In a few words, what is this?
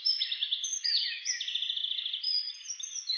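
birds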